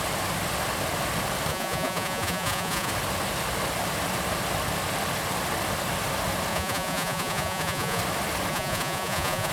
茅埔坑溪生態公園, Nantou County - Stream
Stream
Zoom H2n MS+XY